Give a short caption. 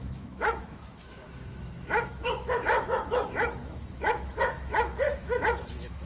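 Dogs barking and yipping over and over.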